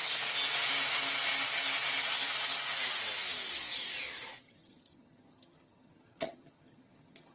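Angle grinder with a flap disc grinding paint off a metal bar, a steady high whine over a rough grinding noise. About three seconds in it is switched off and winds down, its whine falling in pitch, and a single sharp tap follows a couple of seconds later.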